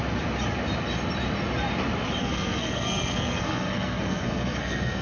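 Steady machinery noise on an airport apron beside a parked airliner, a continuous low rumble with a faint high whine about halfway through.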